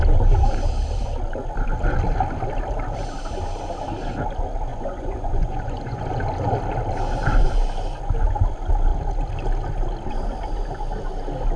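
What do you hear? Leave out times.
A small motorboat runs steadily under way.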